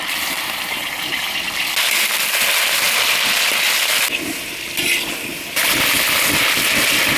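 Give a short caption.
Water splashing and trickling as hands work a rusty pipe set in a shallow pool of spring water, with small knocks against the rocks.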